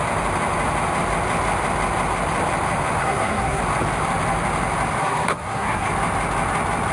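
Fishing boat's engine running steadily, a loud, even mechanical noise, with a single sharp click a little past halfway.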